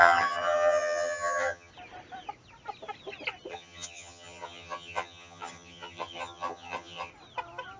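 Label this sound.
chickens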